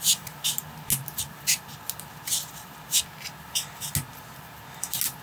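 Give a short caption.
Plastic LEGO-compatible bricks being pressed and snapped together by hand.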